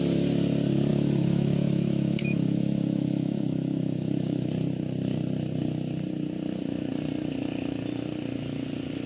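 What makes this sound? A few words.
vehicle engine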